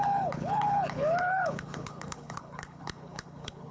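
A person's voice calling out three times in long, high, rise-and-fall cries. Then comes a run of hand clapping, about six claps a second.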